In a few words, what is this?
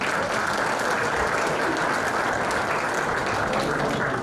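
applause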